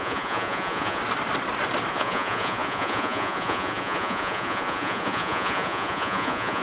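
Steady rain falling: an even hiss with scattered light drop taps.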